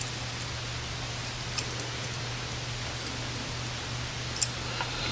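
A few faint clicks of round-nose pliers and stainless steel wire as the wire's tag end is wrapped around the spinner's shaft, over a low steady hum. The clearest click comes about two seconds in, with two more near the end.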